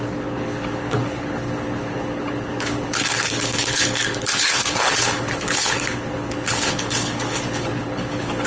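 Foil wrapper of a Panini Certified hockey card pack being torn open and crinkled by hand. The crackling rustles start about two and a half seconds in and go on for about three seconds, with a few more just after. A faint steady hum runs underneath.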